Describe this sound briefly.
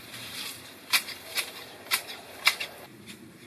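Hand garden shears snipping through brambles and undergrowth.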